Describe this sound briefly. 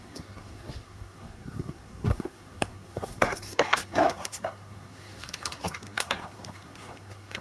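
Scattered light clicks and knocks of handling: a phone camera being moved and set down, and a hand on the hard plastic casing of an opened cool box, over a faint steady low hum.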